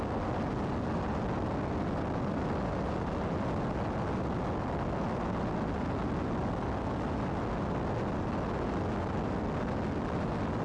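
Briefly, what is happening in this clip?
Super Decathlon's four-cylinder Lycoming engine and propeller running in flight, heard from the tail as a steady heavy rumble mixed with wind rushing over the action camera's microphone.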